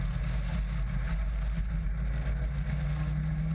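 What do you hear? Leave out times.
Caterham Seven's four-cylinder engine heard from the open cockpit at speed on track, its note rising and falling several times with throttle through the corners, over a constant rush of wind and road noise.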